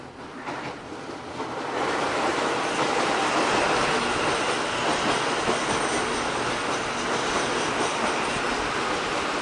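Auckland AM-class electric multiple unit approaching and running past close by. Its rolling noise grows louder about two seconds in and then holds steady as the carriages pass.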